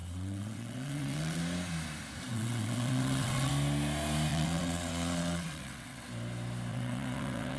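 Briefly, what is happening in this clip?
1982 Porsche 924's 2.0-litre four-cylinder engine through a Dansk exhaust, revving and accelerating hard, its pitch climbing again and again as it goes up through the gears.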